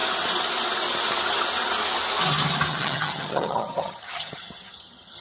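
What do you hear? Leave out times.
1950s high-level Thomas Dudley bell syphon cistern flushing, its water rushing down the flush pipe and through the toilet pan.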